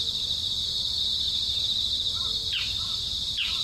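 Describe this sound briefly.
Steady high-pitched insect drone.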